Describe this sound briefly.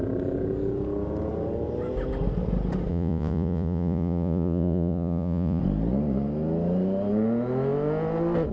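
Motorcycle engine while riding.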